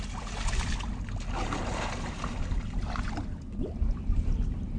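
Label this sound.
water splashing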